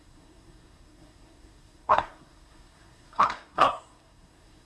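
A dog barking three times: one bark about two seconds in, then two close together about a second later.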